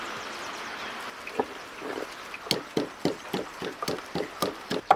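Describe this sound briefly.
Steady background hiss with a few scattered knocks.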